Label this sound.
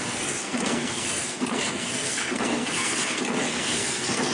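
cutting machine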